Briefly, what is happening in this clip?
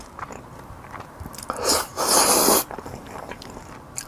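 Close-miked eating of black-bean-sauce instant noodles.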